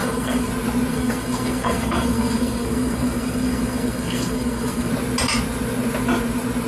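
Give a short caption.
Dishes being washed by hand in a kitchen sink: scattered clinks and knocks of plates and utensils.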